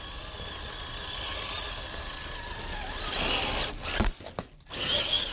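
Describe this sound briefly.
Traxxas TRX-4 Sport RC crawler's brushed electric motor and gearbox whining as it drives, the pitch drifting with throttle.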